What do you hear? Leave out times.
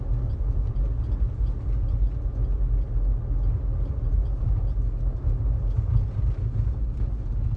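A vehicle's engine and running gear making a steady low rumble while driving slowly, heard from inside the cab.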